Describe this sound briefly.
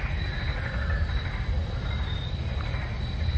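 Night insects in a swamp.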